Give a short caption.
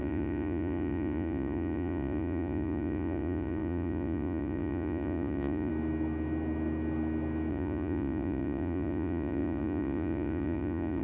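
Boeing 737-900ER's CFM56-7B turbofan engines heard from inside the cabin during the climb: a steady drone carrying a hum of several held tones over a low rumble.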